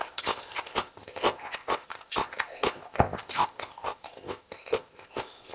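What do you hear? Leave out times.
Close-miked chewing of a mouthful of spicy bibimbap: a continuous run of wet crunching and crackling bites.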